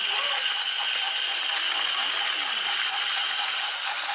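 Battery-powered Trackmaster toy engine (Percy) running along plastic track: its small motor and gearbox whir steadily at a high pitch, with a light, evenly repeating clicking.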